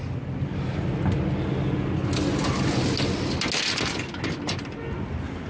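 Metal knocks and rattles from a diamond-plate truck toolbox and its gear being handled, with a brief scraping rush about three and a half seconds in. A steady low engine hum runs underneath.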